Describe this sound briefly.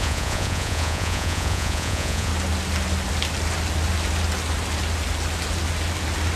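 Steady, even hiss over a low hum, with no distinct strokes or knocks.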